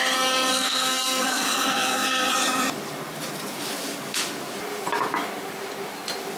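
Electric toothbrush buzzing with a steady hum that stops about two and a half seconds in, followed by a few light clicks and taps.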